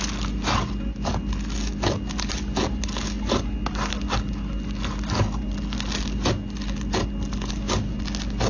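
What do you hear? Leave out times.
Floam, slime packed with tiny polystyrene foam beads, being poked, squeezed and kneaded by hand: a continuous run of small crackles and pops as the beads squash and shift.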